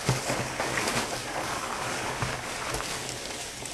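Soft rustling and crinkling of packing material as hands dig through a cardboard box, with a few faint clicks, over a steady low hum.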